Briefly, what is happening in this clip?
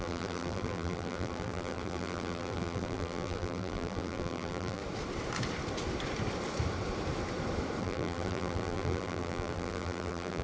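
Small sea waves washing onto a sandy shore, with sea wind buffeting the microphone in a steady, fluctuating low rumble.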